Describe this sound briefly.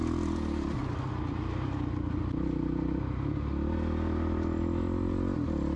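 450 dirt bike's engine running under way, its revs rising and falling over and over as the throttle is worked.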